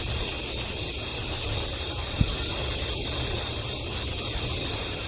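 A night chorus of crickets trilling steadily and high-pitched, with a faint low rumble underneath and one small click about two and a half seconds in.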